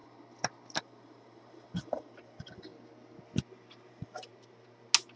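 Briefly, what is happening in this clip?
Handling noise from a handheld camera being moved about: irregular, scattered clicks and light knocks over a faint steady hum.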